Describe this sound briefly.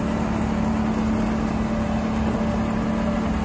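Larue D60 snowblower working a snowbank and blowing snow through its chute into a tractor-trailer dump truck beside it. Its engine and blower and the truck's diesel engine make a steady drone with a constant low hum.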